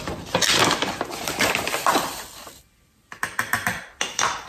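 A measuring spoon scooping from a plastic pouch of powdered sweetener, with rustling and light clicks, then a run of small taps as the spoon goes to a small glass jar after a brief pause about three seconds in.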